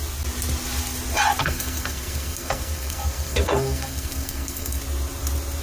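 Wooden spatula scraping and knocking against a nonstick frying pan and a ceramic plate while fried rice is scooped out, with two louder knocks about one and a half and three and a half seconds in. A steady low hum runs underneath.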